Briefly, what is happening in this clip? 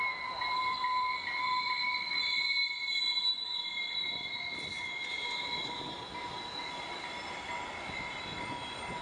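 Commuter train pulling in along a station platform: its bilevel coaches roll past with a steady high-pitched wheel and brake squeal over the rumble of the running gear as it slows to a stop.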